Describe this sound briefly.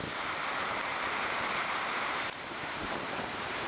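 Loud, steady rush of river water pouring through an opened dam sluice gate and churning with broken ice floes below it, as ice is passed through the dam.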